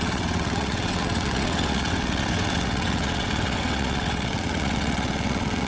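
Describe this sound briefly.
Small single-cylinder horizontal engine running steadily, coupled to and driving a rice huller.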